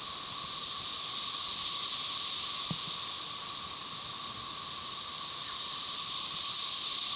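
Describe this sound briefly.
Chorus of 13-year periodical cicadas, Magicicada tredecassini.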